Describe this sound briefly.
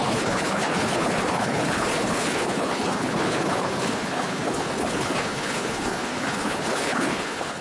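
Ocean surf washing over a rocky shoreline.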